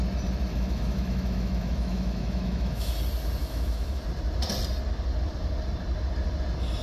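CSX freight train rolling slowly past: its diesel locomotives and cars make a heavy, steady rumble, with short high-pitched wheel squeals a few times.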